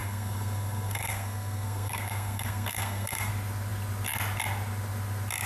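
Computer mouse clicking: about a dozen sharp clicks at irregular intervals, some in quick pairs, over a steady low hum.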